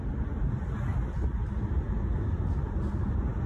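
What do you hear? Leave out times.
Steady low rumble of a moving car's tyres and engine, heard from inside the cabin.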